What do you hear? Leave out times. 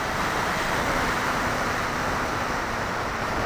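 Wind rushing over a camera mounted on a Wild Hawk RC model airplane in flight, with the thin steady whine of the plane's motor that shifts in pitch a few times.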